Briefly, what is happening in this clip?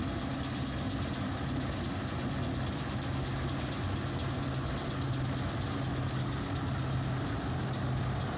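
Fortschritt E 516 B combine harvester working in standing grain: its diesel engine and threshing machinery run steadily under load.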